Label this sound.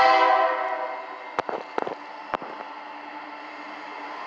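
train horn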